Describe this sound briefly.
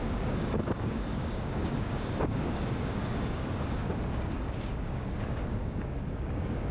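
Wind buffeting an action camera mounted on the outside of a Ford Bronco Wildtrak's hood as it drives along a dirt track, over the steady running of the SUV and its tyres on dirt; a few faint ticks.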